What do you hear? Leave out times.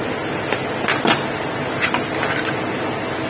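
Steel tweezers clicking and knocking against the metal parts of an opened phone's mainboard: a few sharp clicks.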